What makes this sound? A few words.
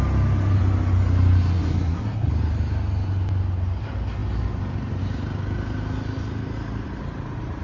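car engine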